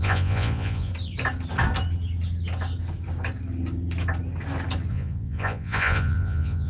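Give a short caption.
Hydraulic floor jack pumped by its long handle, lifting the front of a car: a series of metallic clicks and clanks.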